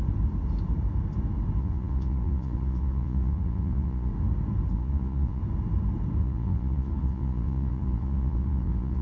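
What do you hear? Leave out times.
Cabin noise of a Boeing 737-800 on final approach with flaps down: a steady low rumble of its CFM56 engines and the airflow, with a faint steady high whine on top.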